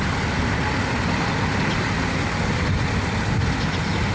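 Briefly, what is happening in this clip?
Caterpillar hydraulic excavator's diesel engine running steadily as it demolishes mudbrick buildings, with a few sharp knocks scattered through.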